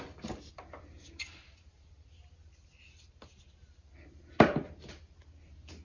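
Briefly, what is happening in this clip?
Handling noises as a small portable speaker and a record player are moved about on a wooden desk: rubbing and light knocks.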